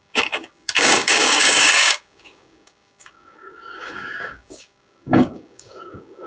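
Cordless drill driving a bolt on the engine: a sharp click as it bites, then about a second of steady motor whirring. A single knock of metal parts follows a few seconds later, with a few light clicks.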